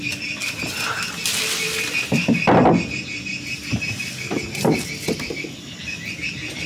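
Insects chirping steadily in a fine, pulsing chorus, with a loud thump about two and a half seconds in and a softer one a couple of seconds later.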